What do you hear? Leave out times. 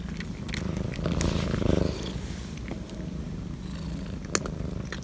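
Cat purring steadily while being stroked.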